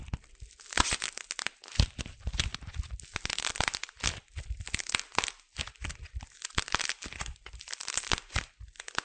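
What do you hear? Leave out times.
Hands cracking, tearing and squeezing a lump of dried grey clay: a dense, irregular run of crackles and crunches with short pauses between handfuls.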